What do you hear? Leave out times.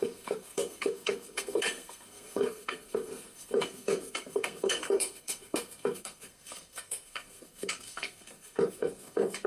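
A spoon knocking and tapping against a bowl in quick runs while fufu is molded into a portion, with short pauses between the runs.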